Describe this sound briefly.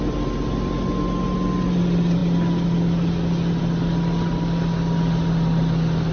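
Motorboat engine running steadily at towing speed.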